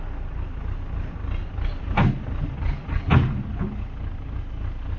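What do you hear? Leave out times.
Case 580C backhoe's engine running under load as the front loader bucket is raised and lowered.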